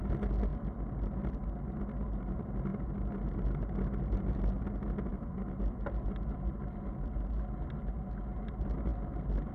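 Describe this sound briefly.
Steady rumbling wind and rolling noise of a bicycle ride on an asphalt road, picked up by a camera mounted on the bike.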